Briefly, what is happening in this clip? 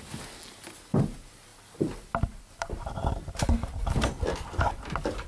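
Scattered knocks, footsteps and handling noises as a person gets up from a sofa, crosses a small room and settles onto a wooden piano stool.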